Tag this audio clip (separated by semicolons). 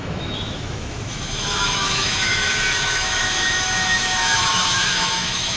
ambiance; ambience; constructing; field-recording; street